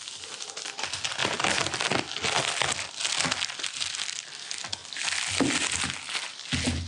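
Clear plastic shrink-wrap being peeled off a cardboard laptop box and crumpled by hand: a dense, continuous crinkling and crackling. A short low thump near the end.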